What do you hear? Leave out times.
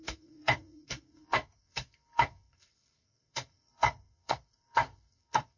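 A blade chopping a heap of leafy green vines against a wooden block.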